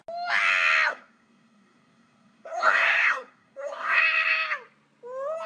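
A black cat yowling loudly in four calls about a second long each, every call dropping in pitch at its end.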